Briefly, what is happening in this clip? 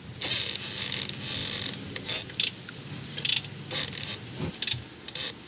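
The crankshaft of a Renault 1.5 dCi diesel being turned over by hand with a wrench, so that the timing belt and camshaft sprocket creep round. The tool and parts make short, irregular spells of mechanical clicking and scraping.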